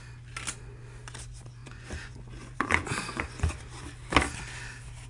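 Hands handling a cardboard phone box and its inserts: scattered rubs, scrapes and taps, the loudest about four seconds in, over a faint steady low hum.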